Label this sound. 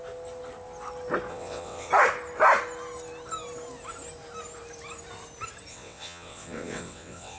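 puppy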